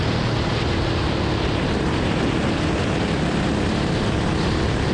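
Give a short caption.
Dirt-track racing kart's engine running hard at speed, heard from a GoPro mounted on the kart, its pitch wavering a little as the kart goes through the turns, over a constant rush of noise.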